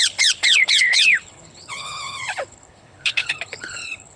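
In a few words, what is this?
parakeet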